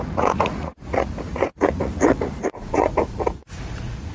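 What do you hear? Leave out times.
Scissors cutting through dress fabric, a run of short crunchy snips, with the sound broken by several brief silent gaps.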